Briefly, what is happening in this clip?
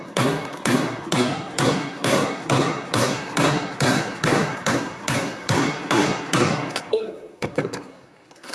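Hammer blows on a homemade driver made from an old oil filter, driving a steel Speedy sleeve down onto a crankshaft damper hub.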